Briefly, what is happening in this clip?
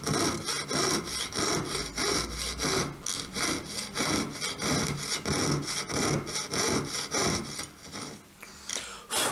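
Jeweller's piercing saw cutting out the spokes of a small metal escape wheel blank, in quick even rasping strokes.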